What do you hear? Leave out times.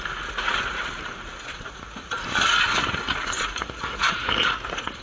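Footplate noise of the moving narrow-gauge steam locomotive 14A, an NA class 2-6-2T: a continuous rattle and clatter of the cab.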